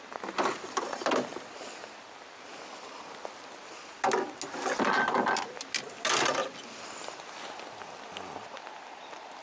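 Clattering knocks of a landing net and fishing gear being handled and set down in a small boat, in two bouts about half a second in and again from about four to six and a half seconds in, the second the louder. Behind it, a steady hiss of rain falling on the water.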